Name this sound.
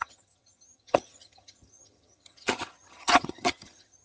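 bird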